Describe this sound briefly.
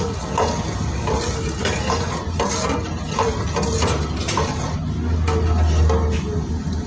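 Metal spoon stirring coconut milk in a metal pot, with irregular light clinks and scrapes against the pot. The milk is being heated with sugar and salt to dissolve them.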